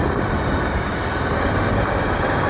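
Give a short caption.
Motorcycle engine running at a steady cruising speed on a dirt track, a continuous whine that dips briefly a couple of times, under road and wind noise.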